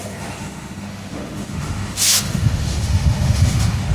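Wind buffeting the microphone in gusts that build from about two seconds in, with a short rustle just before the gusts pick up.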